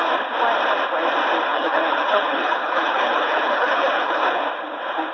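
Radio New Zealand International's shortwave AM broadcast on 13840 kHz, received on a Roberts R861 and heard through its speaker: a voice faint under heavy static hiss, with a brief fade near the end.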